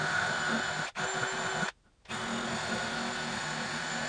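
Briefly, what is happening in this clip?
Cordless drill spinning a wire wheel brush against the threads of an engine head bolt held in a vise, cleaning it up: a steady whirr.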